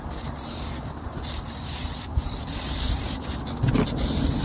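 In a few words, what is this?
spray can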